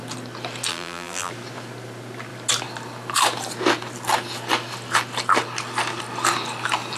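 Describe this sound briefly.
Close-up chewing and crunching of dehydrated okra chips.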